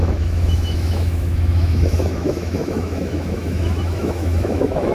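Car ferry's engines running under way, a low steady hum, with wind buffeting the microphone on the open deck.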